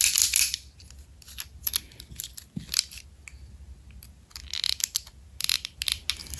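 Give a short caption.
Battery-powered toy Thomas engine being tested.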